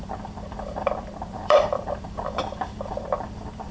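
A utensil stirring and tossing chopped vegetables in a skillet: irregular small clacks and scrapes against the pan, with one sharper knock a little under two seconds in.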